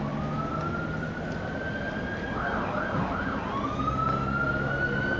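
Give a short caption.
Police car siren sounding.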